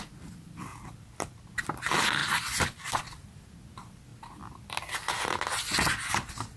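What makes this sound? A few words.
book pages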